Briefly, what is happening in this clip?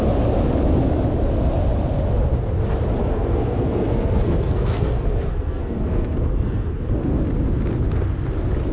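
Wind buffeting the microphone as a skier descends a groomed slope, a steady low rumble, with the hiss of skis sliding on packed snow. A few short sharp edge scrapes cut through.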